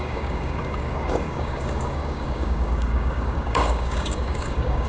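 Eating with a steel spoon: a spoonful of milk-soaked rasabali taken into the mouth at the start, soft mouth sounds, then one sharp clink of the spoon against the ceramic tray as it scoops again near the end. A steady low hum runs underneath.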